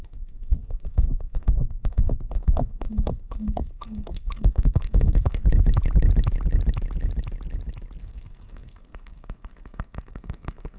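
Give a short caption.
Close-miked ASMR handling sounds.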